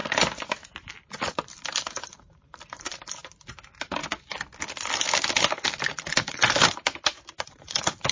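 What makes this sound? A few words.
plastic packaging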